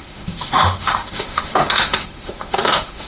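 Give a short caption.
Metal hand tools, a socket wrench and extension bar, clinking and knocking against the engine as bolts are worked loose: several irregular metallic clanks and taps.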